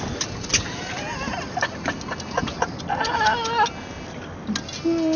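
A person's voice gives a wavering, high-pitched call from about two and a half seconds in, then a lower drawn-out vocal sound near the end, over scattered sharp clicks and knocks.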